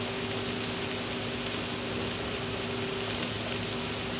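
Steady sizzling hiss of flour being stirred and toasted with a spatula in a hot black steel frying pan, over a steady low hum.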